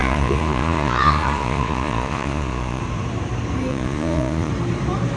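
Double-deck electric suburban train moving along the platform with a steady low rumble, and a few brief steady tones about two-thirds of the way through.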